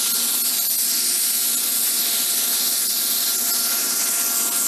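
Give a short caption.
Pressure-washer jet spraying steaming water onto a metal grille filter: a loud, steady hiss, with a faint steady whine under it.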